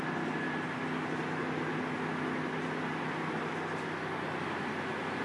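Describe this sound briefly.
Electric drum wood chipper running with a steady hum.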